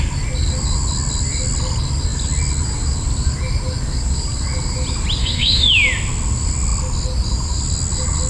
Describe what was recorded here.
Bird sounds, Binaural recordings, Sony PCM D100+ Soundman OKM II